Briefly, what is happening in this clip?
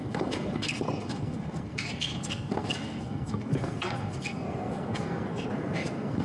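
Tennis play on a hard court: sharp racket strikes and ball bounces, broken by bursts of crowd applause and cheering after points.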